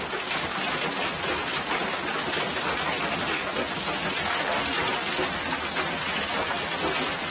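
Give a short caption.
Heavy hail mixed with rain from a supercell thunderstorm pelting down on cars and the ground: a loud, steady, dense hiss full of tiny impact clicks.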